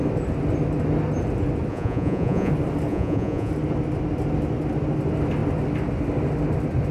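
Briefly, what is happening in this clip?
Running noise of the Amtrak Southwest Chief heard inside a moving passenger car: a steady hum and rumble, with a few faint clicks.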